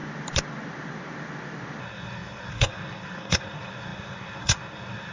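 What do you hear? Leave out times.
Computer mouse clicks: nine single sharp clicks at uneven intervals, over a faint steady hiss.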